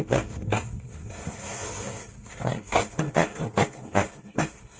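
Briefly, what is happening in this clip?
Cleanup on a renovation site.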